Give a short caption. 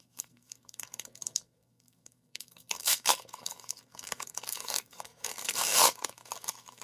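Foil trading-card pack wrapper being torn open and crinkled by hand, crackling in irregular bursts.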